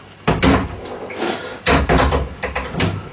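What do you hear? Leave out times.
Steel box-section frame knocking and clattering against the top of a wooden plinth as it is fitted onto its locating pegs: several knocks.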